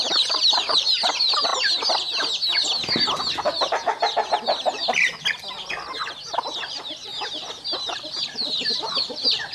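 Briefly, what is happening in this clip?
A flock of chickens feeding: many chicks peeping in a constant, dense, high-pitched chorus, with hens clucking underneath.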